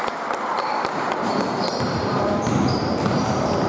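Basketball game on an indoor court: the ball bouncing with sharp thuds, and from about one and a half seconds in, short high squeaks typical of sneakers on the floor, over a general noise of players and the hall.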